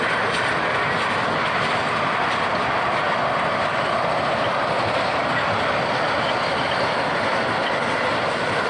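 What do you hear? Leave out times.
Freight train of tank cars and bulkhead flatcars rolling past at trackside: steady wheel-on-rail noise with scattered light clicks and a faint steady high tone.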